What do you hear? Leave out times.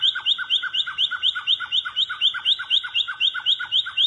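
White-rumped shama singing.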